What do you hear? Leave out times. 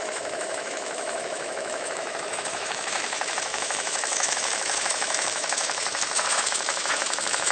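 Clevedon Steam miniature steam engine running fast on steam: a rapid, even mechanical beat with hissing steam, which is leaking past the piston rod.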